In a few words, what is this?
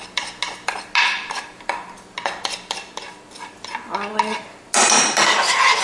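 mortar and pestle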